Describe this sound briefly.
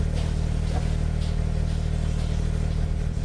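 A steam-hauled train running, heard from an open carriage window: the steady running noise of the carriages behind a GWR 57xx pannier tank locomotive, mixed with loud wind rumble on the microphone.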